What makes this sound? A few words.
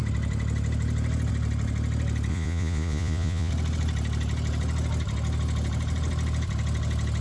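car engine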